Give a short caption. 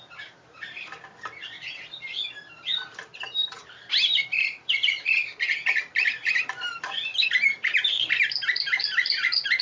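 Domestic canary singing.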